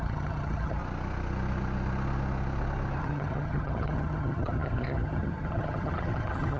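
A vehicle engine running steadily while driving, getting louder as it goes, with one sharp click about halfway through.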